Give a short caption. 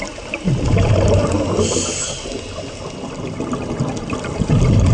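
Scuba regulator breathing heard underwater.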